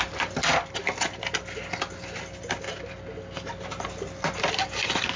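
Cardboard-and-plastic toy box being handled and opened: scattered clicks and taps of the packaging, with a sharp snap about half a second in and another about four and a half seconds in.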